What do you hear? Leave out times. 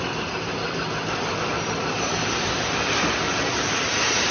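Heavy diesel machinery running steadily, a low engine drone under a wide mechanical noise.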